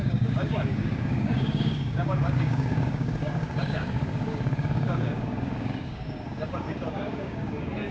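Several men's voices talking, over a low engine running that fades away about six seconds in.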